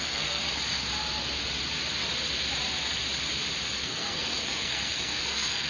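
Steady hiss of falling rain, with a low rumble underneath.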